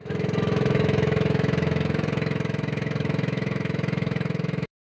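Small engine of a motorized outrigger boat running steadily with a fast, even pulsing; it cuts off abruptly near the end.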